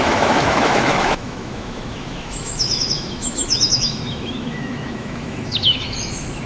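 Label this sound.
waterfall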